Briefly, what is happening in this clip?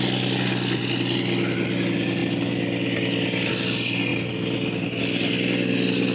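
Fishing boat's engine running steadily, a constant low drone with an even pitch, with a wavering hiss above it.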